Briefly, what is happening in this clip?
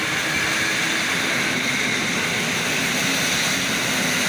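Electric locomotive hauling a train of passenger coaches past a platform. A hum rises in pitch as the train comes by.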